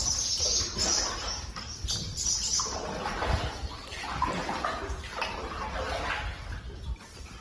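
Water splashing and sloshing around a canoe under irregular paddle strokes.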